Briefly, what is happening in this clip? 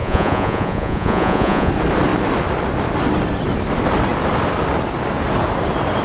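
Go-kart motor running hard, its pitch repeatedly rising and falling with throttle through the corners, over a steady rush of wind and tyre noise.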